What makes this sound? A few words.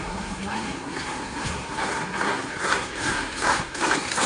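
milking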